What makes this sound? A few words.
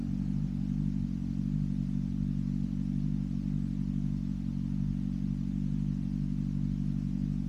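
motorcycle engine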